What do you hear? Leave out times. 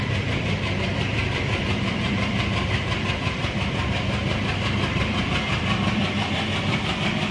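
Diesel-hauled passenger train running, heard from an open coach doorway: wheels clicking over the rails and the coach rattling, over a low steady drone.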